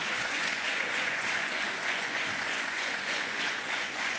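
Legislators applauding: dense, steady clapping from many hands.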